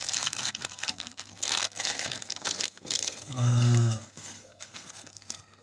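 Foil-lined plastic snack wrapper crinkling and crackling as it is handled. About halfway through, a short, steady, low-pitched tone cuts in and stops, followed by a few softer crinkles.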